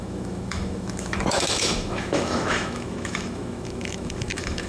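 Click-type torque wrench ratcheting on the crankshaft damper pulley bolt as it is tightened: a short cluster of sharp metal clicks about one and a half seconds in, a couple of single knocks, then faint light ratchet ticks.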